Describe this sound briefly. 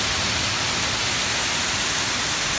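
Waterfall rushing, a steady even roar of falling water.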